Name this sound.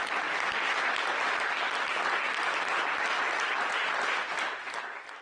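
applause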